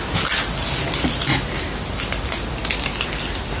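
Irregular light taps and clicks of craft materials being handled on a table as sticky eyes are pressed onto egg-box card, with the sharpest tap about one and a half seconds in.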